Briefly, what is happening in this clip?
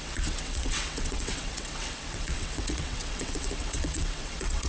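Typing on a computer keyboard: irregular single keystrokes with short pauses between them.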